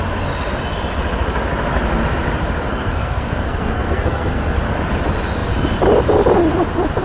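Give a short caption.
Motor scooter's small engine running low and steady.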